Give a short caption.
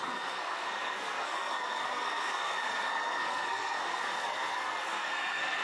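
Sound Transit Link light rail train running through a station.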